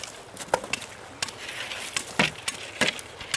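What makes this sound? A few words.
machete chopping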